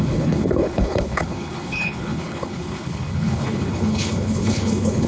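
Dixie Narco soda vending machine humming steadily with its door open, with a few sharp knocks about a second in and a brief faint beep a second later.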